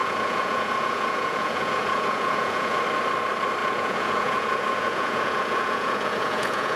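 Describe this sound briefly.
Lodge & Shipley engine lathe starting up and running steadily, with a steady whine over its running noise, as it takes a final light finishing pass on a flange.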